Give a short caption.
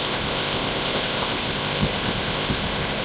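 Waterfall's steady rush of falling water, an even, unbroken hiss.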